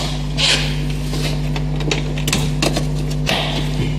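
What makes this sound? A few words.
aerosol spray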